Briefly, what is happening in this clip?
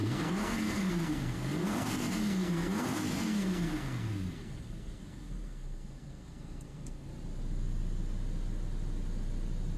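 Audi R8's V10 engine, heard from the driver's seat, being revved while parked.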